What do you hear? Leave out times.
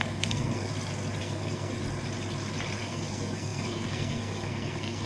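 Battered chillies (mirchi bajji) frying in hot oil.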